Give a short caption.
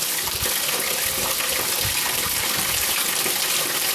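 Water spraying from a garden hose onto the fan and coil fins of an air conditioner's outdoor condenser unit during cleaning: a steady hiss and splatter.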